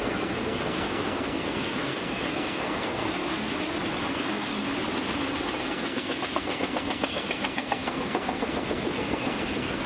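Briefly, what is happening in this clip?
Double-stack intermodal container train rolling steadily past close by: steady rumble and clickety-clack of steel wheels on the rails, with a faint high wheel squeal.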